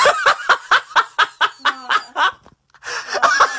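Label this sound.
laughter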